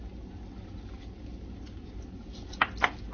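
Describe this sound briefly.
Smoked pork butt being pulled apart by gloved hands in a foil pan: soft, wet squishing of the tender meat tearing.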